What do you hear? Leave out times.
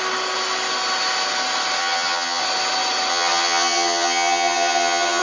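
Table-mounted router motor spinning up to a steady high whine.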